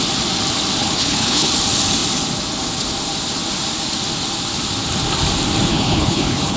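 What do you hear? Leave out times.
Small ocean waves lapping onto a sandy beach: a continuous rushing hiss of surf that swells and fades as each wave breaks and washes up the sand, several times over.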